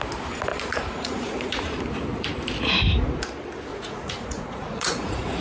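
Fingers handling a smartphone close to its microphone: scattered light clicks and taps, with a dull bump about two and a half seconds in.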